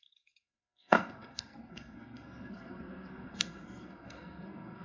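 Plastic clicks from a MeFoto smartphone tripod being handled: one sharp click about half a second in, then a few faint clicks over low steady room noise.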